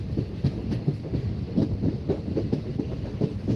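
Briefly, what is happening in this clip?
Train passing close at speed: a rush of noise with rapid, uneven clicks and knocks of wheels over the rails.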